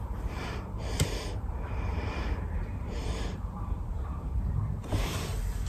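Breathing through the nose close to the microphone, with one sharp plastic click about a second in as a fuse bead is pressed onto a pegboard.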